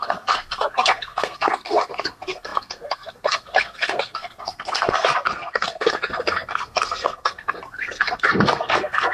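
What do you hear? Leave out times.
Two puppies eating noodles from a plastic tray: fast, wet chewing and smacking, a dense irregular run of small clicks and slurps that never stops.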